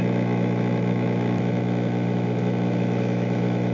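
A steady mechanical hum made of several held tones, with no change in pitch or level.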